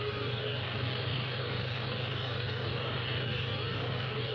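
John Deere four-wheel-drive tractor's diesel engine running steadily under load as it drags a land-levelling blade through loose tilled soil, heard close up from the driver's seat.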